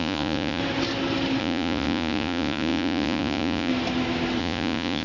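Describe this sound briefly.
Diesel engine of a Hyundai Robex crawler excavator running steadily with a strong even hum, its pitch sagging briefly a few times as the hydraulics take load while the boom holds a chained-up metal container; a few faint knocks sound over it.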